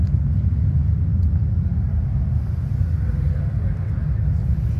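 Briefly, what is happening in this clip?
A steady low rumble, with a few faint ticks above it.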